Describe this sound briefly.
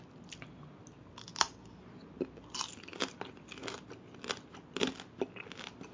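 Close-miked crunchy chewing of tanghulu.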